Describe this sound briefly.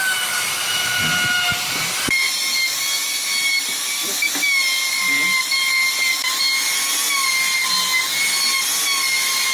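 Electric plunge router running at a steady high whine with a hiss of cutting as its bit surfaces a wooden slab. The pitch of the whine jumps abruptly several times.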